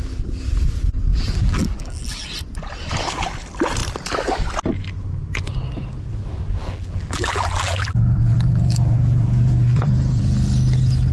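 Handling noise in a fishing kayak: clicks, knocks and rustling from hands, rod and reel as a small bass is unhooked and released. From about seven and a half seconds in, a steady low mechanical hum sets in and runs on.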